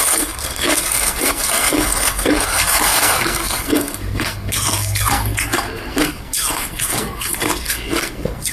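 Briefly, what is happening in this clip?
Close-up crunching and chewing of hard crushed ice: many crisp, irregular crunches as the teeth break the pieces.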